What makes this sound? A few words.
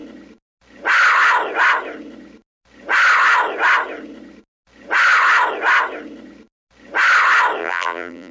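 big cat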